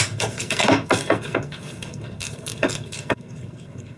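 Irregular sharp clicks and taps of a tool and metal parts as the 15 mm bolt of a serpentine belt idler pulley is loosened and the pulley is handled. About a dozen clicks, stopping a second before the end.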